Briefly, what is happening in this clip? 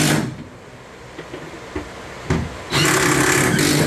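Cordless impact driver hammering in three short bursts.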